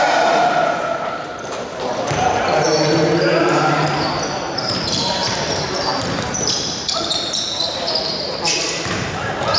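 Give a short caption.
A basketball being dribbled and bounced on a wooden gym floor during play, the knocks echoing in a large hall, over indistinct voices of players and spectators.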